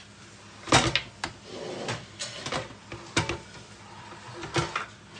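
Knocks and clunks of a Mr D's thermal cooker being opened and its metal inner pot handled, about half a dozen sharp knocks with the loudest about a second in.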